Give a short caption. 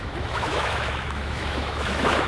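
Small lake waves lapping on a pebbly sand shoreline.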